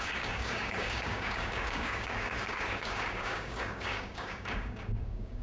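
Audience applauding, the clapping thinning out and fading away near the end.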